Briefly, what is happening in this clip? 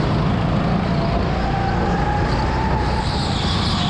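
Go-kart driven on an indoor track, heard onboard.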